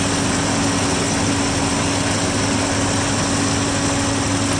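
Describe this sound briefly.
John Deere 9500 combine's 235-horsepower diesel engine running steadily.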